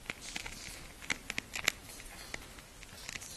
Into the Saint-Georges d'Hurtières mine, there's a grave. It's the Emile Skarka memorial, a speleologist who went a lot in the Savoy underground mines with Robert Durand. We give an homage to this person and we light the very very old candle.